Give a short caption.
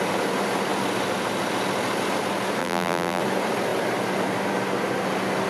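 Diesel engine of a 2008 Volvo VNM42T day cab tractor idling steadily.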